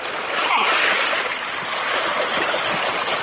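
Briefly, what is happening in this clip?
Sea water lapping and washing against shoreline rocks as a steady wash.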